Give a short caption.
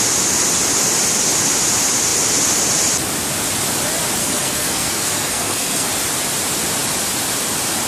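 Floodwater released through a river barrage's gates, rushing and churning below the weir in a loud, steady wash of noise.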